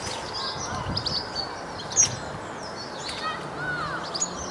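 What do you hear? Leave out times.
Small songbirds chirping and calling: many short, high notes overlapping over a steady outdoor hiss.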